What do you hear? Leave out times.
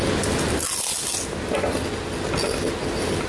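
Close-miked chewing and mouth sounds of someone eating with her fingers, with scattered sharp smacks and small scrapes against the plate.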